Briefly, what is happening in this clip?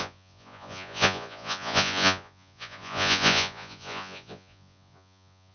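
A dog tearing and chewing at an empty dog-food bag.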